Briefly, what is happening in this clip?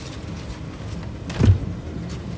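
Scraping and rustling handling noises of a garden hose being pulled out and handled, in four short bursts.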